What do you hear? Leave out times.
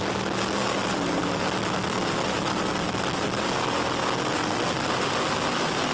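Crate Sportsman dirt-track race car's V8 engine running hard at race speed, heard from inside the cockpit over a dense rush of noise.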